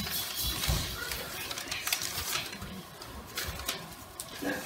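Paper being handled near a microphone: soft rustles of book pages and loose sheets of notes being shifted, with a few light taps and bumps.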